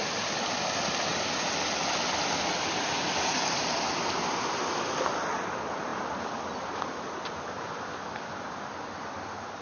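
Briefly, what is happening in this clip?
Shallow river rushing over small cascades and rock ledges.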